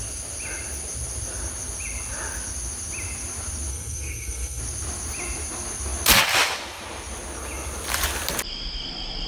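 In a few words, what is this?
rifle shot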